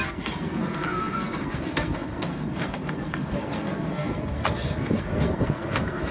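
Young children squealing and calling out while playing chase, with short high shrieks near the start and about a second in. Sharp knocks of running footsteps on wooden decking come and go throughout.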